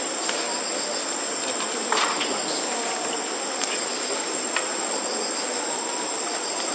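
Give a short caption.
Steady high-pitched insect chorus, with a few faint clicks and taps.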